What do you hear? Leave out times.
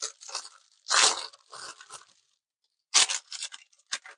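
Clear plastic bag crinkling and rustling as it is handled and unwrapped from a bundle of diamond-painting drill packets, in bursts.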